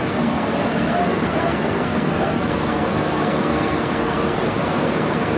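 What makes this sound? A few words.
ventilation fan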